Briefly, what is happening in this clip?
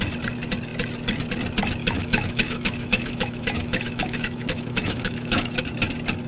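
Wire whisk beating instant pudding mix and cold milk in a glass bowl: a quick, continuous run of clicks as the wires strike the glass, over a steady low hum.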